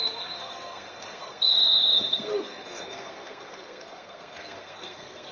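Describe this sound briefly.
A referee's whistle.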